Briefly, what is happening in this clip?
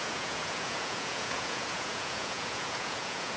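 A steady hiss of noise, even and unbroken.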